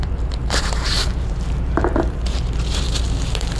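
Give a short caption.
Cardboard battery packaging being opened and handled by hand.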